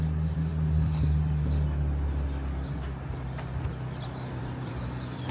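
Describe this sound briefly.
Street traffic.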